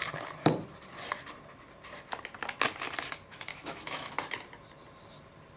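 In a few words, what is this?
plastic packet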